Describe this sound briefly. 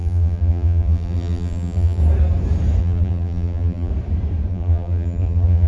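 Cabin interior of an MTR K-Train (Hyundai Rotem–Mitsubishi electric multiple unit) pulling away from a station into a tunnel. A deep rumble of wheels and running gear grows steadily louder as the train picks up speed.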